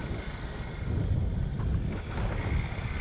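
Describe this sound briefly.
Honda C90's small single-cylinder four-stroke engine running as the bike rides along a dirt track, mixed with rough wind rumble on the microphone.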